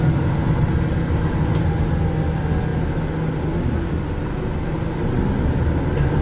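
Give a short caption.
MAN Lions City NL323 Euro 6 city bus driving, heard from inside the passenger cabin: its diesel engine and drivetrain run on with a shifting pitch.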